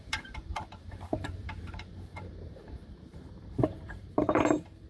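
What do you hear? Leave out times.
Light metal clicks and clinks of a steel hex key working a socket-head bolt loose on an engine's pump mount.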